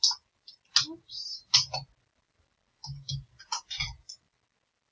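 Computer keyboard keys clicking in short quick bursts of keystrokes as code is typed, with pauses of about a second between the bursts.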